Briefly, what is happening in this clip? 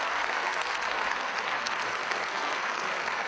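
Large audience applauding steadily in a hall, a dense, even clapping that holds at one level throughout.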